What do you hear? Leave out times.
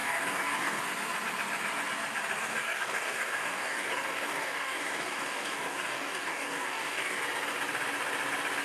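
Ecovacs Deebot Ozmo T8 AIVI robot vacuum running on a hard floor with its oscillating mop attachment scrubbing: a steady mechanical whir with a fast, fine vibrating buzz.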